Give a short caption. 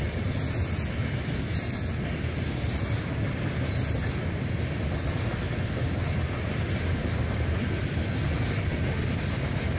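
Freight train of covered hopper cars rolling past: a steady heavy rumble and clatter of steel wheels on rail, with brief high-pitched hisses now and then.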